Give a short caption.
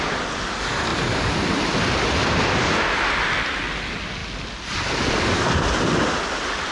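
Small waves breaking and washing up a shingle beach, swelling and easing, with wind buffeting the microphone.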